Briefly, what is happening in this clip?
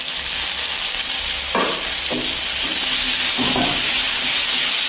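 Food sizzling in a hot wok as it is stir-fried, with a cooking utensil repeatedly scraping and knocking against the pan, a few knocks louder than the rest.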